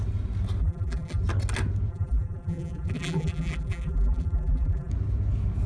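Scattered small clicks and light rattles of hands handling an amplifier's circuit board and chassis parts, sharpest about two seconds in, over a steady low hum.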